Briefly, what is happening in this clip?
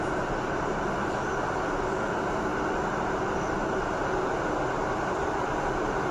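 MTR M-train electric multiple unit running through a tunnel: a steady rumble of wheels on rail.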